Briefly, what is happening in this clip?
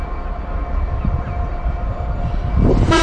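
DB Cargo Class 66 diesel locomotive (EMD two-stroke V12) running with a steady low rumble.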